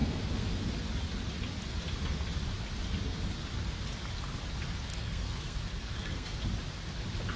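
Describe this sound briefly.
Steady rain falling through a thunderstorm.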